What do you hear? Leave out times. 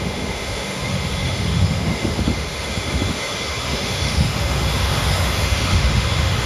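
Steady rumble and hiss of an Airbus A320-family airliner's jet engines as it rolls along the runway and taxis.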